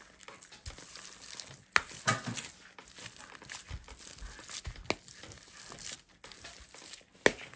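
Boiled potatoes being mashed with a plastic potato masher in a plastic bowl: irregular soft squelching and crumbling, with a few sharper knocks of the masher against the bowl.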